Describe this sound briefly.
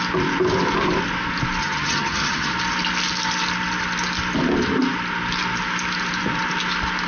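Water pouring from a half-gallon plastic watering can onto dry potting soil, a faint steady trickle and hiss over a low steady hum.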